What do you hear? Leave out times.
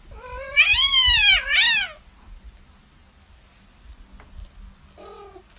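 Cat meowing.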